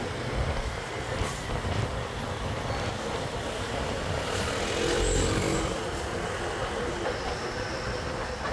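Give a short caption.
Road traffic noise close beside a concrete mixer truck in slow traffic.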